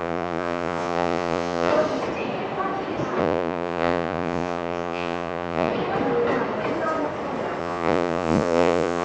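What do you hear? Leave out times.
Train cars rolling slowly through a rail yard while being shunted by a JR DE10 diesel locomotive: wheels click over rail joints and points, with occasional short squeals.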